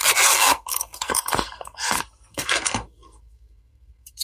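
Zipper on a pink Hello Kitty pouch being pulled open, rasping in four short strokes over the first three seconds.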